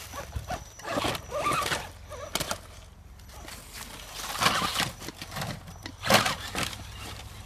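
Footsteps crunching through dry fallen leaves in several irregular bursts, mixed with the knocks of a small RC rock crawler's tyres bumping down over stones.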